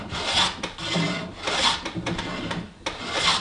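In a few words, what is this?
hand tool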